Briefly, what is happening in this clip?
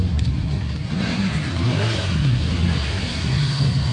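Several motorcycles, mostly cruisers, riding slowly past close by in a line, their engines running at low revs.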